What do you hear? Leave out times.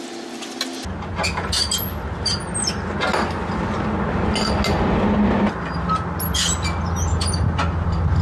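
Manual building work: gritty scraping and shovelling of sandy soil and gravel in a plastic mixing tub, in several stretches, with scattered sharp clinks and knocks of steel tools and rebar.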